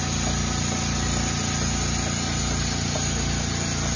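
Small oscillating-cylinder model steam engine running steadily on compressed air, with a fast, even beat from the cylinder and flywheel.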